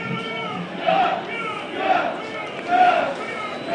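Distant voices shouting: four short, high-pitched calls about a second apart, quieter than the commentary around them.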